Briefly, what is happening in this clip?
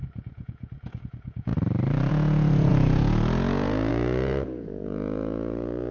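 2012 Kawasaki ER-6n parallel-twin engine through a full Akrapovic exhaust with the dB-killer removed.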